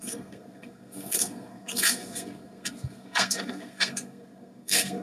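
Trading cards being handled and sorted by hand: a few short, crisp rustles and taps at irregular intervals as the cards are shifted and stacked.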